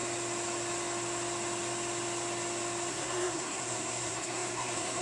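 Okamoto 1224-DX surface grinder running idle: a steady hum with a fainter overtone over an even high hiss, unchanging throughout.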